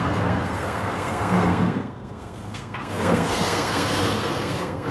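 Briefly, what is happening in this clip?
Sintered stone countertop slab scraping as it is slid across the tops of wooden base cabinets, in two long pushes with a short knock just before the first.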